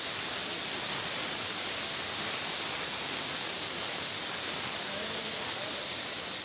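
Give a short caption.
Compressed-air spray gun hissing steadily as it sprays glaze onto ceramic basin pedestals.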